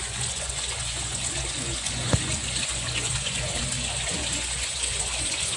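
Steady trickling and splashing of water into a shallow tiled fish pond, where the inflow churns the surface into white froth. One sharp click about two seconds in.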